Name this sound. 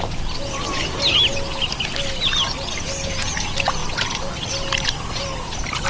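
animal call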